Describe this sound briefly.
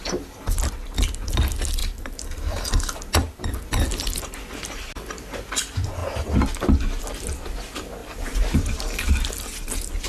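Close-miked eating sounds: wet chewing and lip smacks, with fingers squishing rice into curry gravy on the plate. Many irregular short clicks and squelches.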